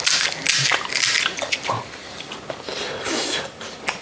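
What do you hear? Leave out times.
Crisp fuchka (pani puri) shells crunching and cracking.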